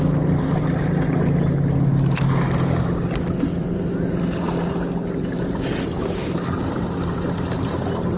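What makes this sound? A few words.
trolling motor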